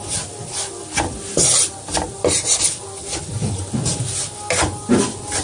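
Wooden spatula scraping and stirring semolina around a karahi, a series of irregular scraping strokes as the semolina is roasted in butter.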